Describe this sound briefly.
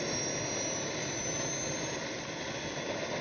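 Model jet's small gas turbine running.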